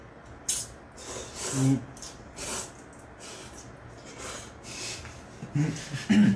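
Ramen noodles being slurped: a series of short, hissy slurps drawn through the lips, one after another. Near the end comes a burst of muffled, stifled laughter.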